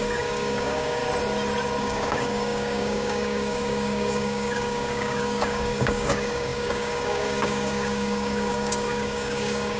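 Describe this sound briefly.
A steady mechanical hum.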